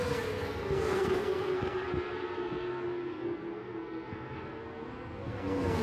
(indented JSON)
{
  "title": "Scratchers Ln, West Kingsdown, Longfield, UK - BSB ... 600 FP2",
  "date": "2005-03-26 14:10:00",
  "description": "British Superbikes ... 600 FP 2 ... one point stereo mic to minidisk ...",
  "latitude": "51.36",
  "longitude": "0.26",
  "altitude": "133",
  "timezone": "Europe/London"
}